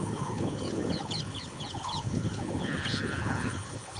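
Wild birds calling: many quick high chirps and short repeated calls, with a longer pitched call about three seconds in, over a low rumbling noise.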